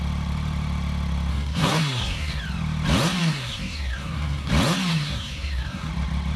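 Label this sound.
motorcycle engine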